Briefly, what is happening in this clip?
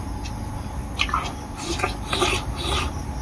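Close-miked eating by hand: chewing and mouth sounds from rice and chewy buffalo skin, with many short sharp clicks from fingers and food against a steel plate.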